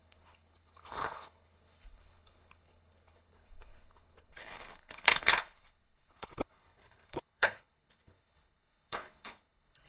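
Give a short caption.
Rigid plastic food packaging being handled and opened, crackling and clacking in several short bursts.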